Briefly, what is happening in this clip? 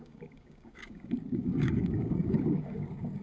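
Underwater recording.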